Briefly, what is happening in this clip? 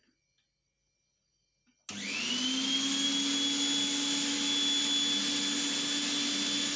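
Butterfly Rapid mixer grinder's motor base switched on at its speed knob and run empty with no jar fitted.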